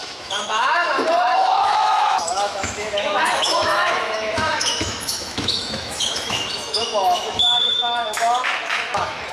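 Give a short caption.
Basketball game in a large indoor hall: the ball bouncing on the wooden court among shouting voices.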